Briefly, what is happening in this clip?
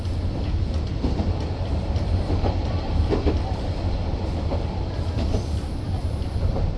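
Isumi Railway Isumi 200-series diesel railcar running along the line, heard from on board: a steady low engine and running rumble, with irregular sharp clicks of the wheels over rail joints.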